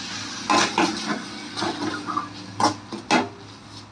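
Perforated steel ladle stirring and scraping tomato-onion masala with fresh spice powders in a steel kadai, clinking sharply against the pan several times, over a sizzle of the masala frying.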